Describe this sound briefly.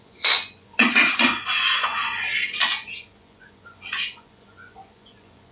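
A metal ladle knocks against a saucepan and a ceramic bowl while blanched noodles and greens are scooped from the pot.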